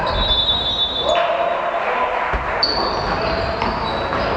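Basketball game sounds in a large sports hall: the ball bouncing on the wooden floor, short high squeals from shoes and players' voices calling out, all echoing in the hall.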